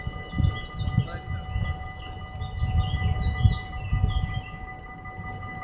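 Dutch level-crossing warning bells ringing continuously as a steady multi-tone ring while the barriers are down, with small birds chirping over them.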